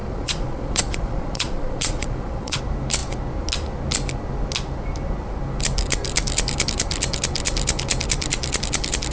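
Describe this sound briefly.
Push-button click of an Ohto multi-pen pressed over and over, a muted, mushy click. The clicks come singly at an uneven pace.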